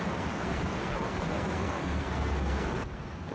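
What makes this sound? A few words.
river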